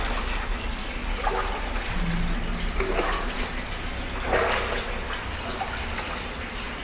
Nivelles, Belgium - Walking in the sewers
Walking in the Nivelles sewers. Its very very dirty and theres rats everywhere. Im worried about this, it could be dangerous. Thats why Im walking slowly.